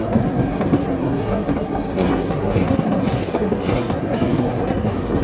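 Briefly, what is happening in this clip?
Narrow-gauge passenger carriage rolling along the track, its wheels making a steady clickety-clack over the rail joints, heard through an open carriage window.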